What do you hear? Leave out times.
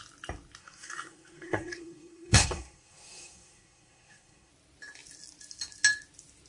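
Milky tea trickling and dripping through a mesh tea strainer into a glass mug.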